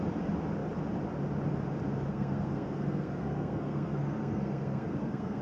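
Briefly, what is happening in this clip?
Steady cabin noise of a Nissan Y50 Fuga 350GT cruising through a road tunnel: its 3.5-litre V6 and low-profile 20-inch tyres make an even hum and road roar.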